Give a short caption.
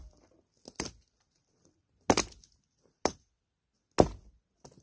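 Hatchet chopping into a dead, barkless fallen log.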